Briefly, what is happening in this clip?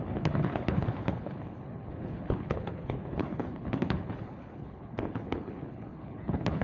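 Aerial fireworks display: many firework shells bursting in quick succession, sharp bangs one after another over a continuous low rumble.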